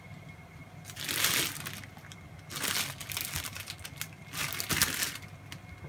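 Plastic bread bag crinkling as a loaf of sliced bread is picked up and handled, in three bursts about a second long each.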